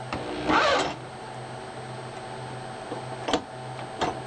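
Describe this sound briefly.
Electric hand drill spinning the cutter-wheel shaft of a converted paper shredder, a steady motor whir.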